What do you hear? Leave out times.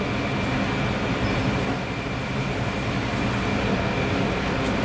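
A pot of dark broth with fish pieces at a rolling boil on a gas burner: a steady bubbling rumble, with a faint steady high whine running through it.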